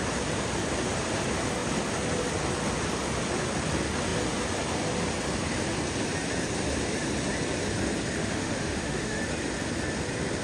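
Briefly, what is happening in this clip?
Mountain stream rushing over rocks: a steady, loud rush of water.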